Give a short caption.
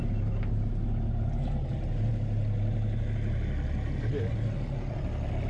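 Tohatsu outboard motor on a small fishing boat idling close alongside, a steady low hum.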